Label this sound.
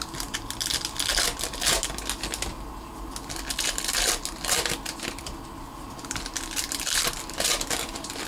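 card pack wrapper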